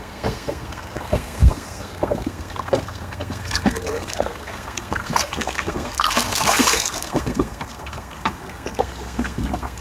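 Water slapping against an inflatable boat with wind on the microphone and scattered small knocks, a dull thump about one and a half seconds in. About two-thirds through comes a short splashing as a hooked starry smooth-hound thrashes at the surface beside the boat.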